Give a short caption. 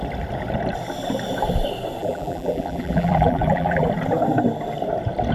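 Muffled underwater bubbling and rushing from scuba divers' regulator exhaust bubbles, heard through an underwater camera housing, with several louder surges of bubbles.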